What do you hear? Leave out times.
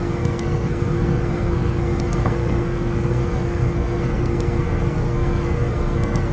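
Steady hum of a computer fan.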